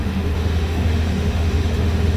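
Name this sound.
car engine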